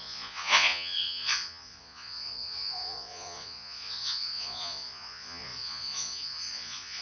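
Steady, faint high-pitched drone of insects in the forest, with a few sharp clicks about half a second in and again about half a second later.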